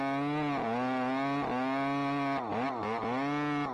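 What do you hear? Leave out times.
McCulloch Pro Mac 700 two-stroke chainsaw with a 28-inch bar running at high revs in the cut.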